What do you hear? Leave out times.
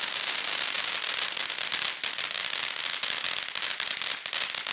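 Svea 'San Francisco' 15-step ground fountain firework burning through its stages. It opens with a steady loud hiss of jetting sparks.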